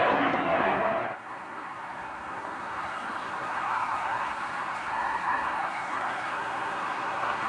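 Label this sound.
jet engine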